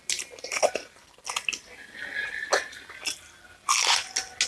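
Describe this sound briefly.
Close-up crunchy chewing and biting of a hand-fed mouthful of rice with lightly cooked, still-crisp bitter gourd: irregular sharp crunches.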